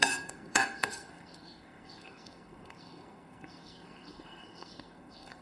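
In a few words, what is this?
spoon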